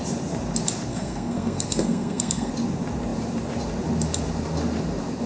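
Computer keyboard keystrokes and clicks in short scattered runs, over a low steady hum.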